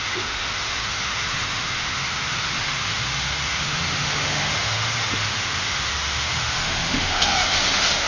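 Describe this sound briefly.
Open telephone line on a call-in broadcast carrying steady background hiss and a low rumble from the caller's end.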